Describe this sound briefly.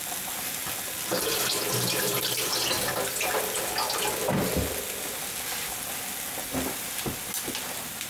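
Macaroni, onion, ham and corn sizzling in a frying pan while being stir-fried with wooden chopsticks.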